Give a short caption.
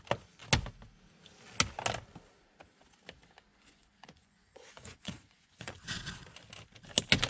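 Plastic lower dash trim panel of a Ford Focus being pulled off by hand. Its push-in retaining clips pop out with several sharp snaps and knocks, and the panel scrapes and rattles as it is worked loose.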